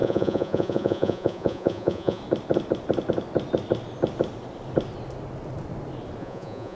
Utena, Lithuania, another squeaking tree
my obsession with trees continues. another squeaking pine tree. this time the sound is produced not by two rubbing trees but by a single pine tree with two tops. first part of recording: geophone. second part: small omni
Utenos apskritis, Lietuva, April 2021